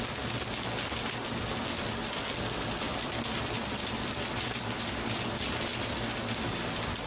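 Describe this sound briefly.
Seafood broth simmering in a paella pan over a gas burner: a steady bubbling hiss over a low rumble.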